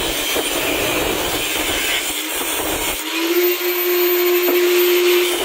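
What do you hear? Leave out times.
Angle grinder with a thin cut-off disc cutting through a threaded metal pipe, a steady harsh grinding under load.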